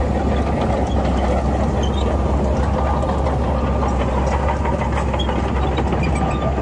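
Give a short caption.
Bulldozer's diesel engine running steadily.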